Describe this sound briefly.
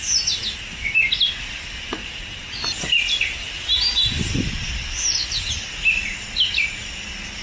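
Several birds chirp and sing over the steady hiss of water spraying from a garden hose.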